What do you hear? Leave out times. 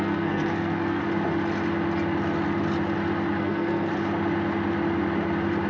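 Microwave oven running with a steady, loud hum while steel wool on its turntable sparks and burns inside, with continual fine crackling.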